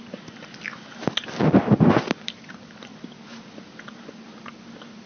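Close-up chewing and crunching of a spoonful of M&M's Blizzard, the hard candy pieces crackling. The crunching is loudest for about a second near the middle, with faint mouth clicks around it.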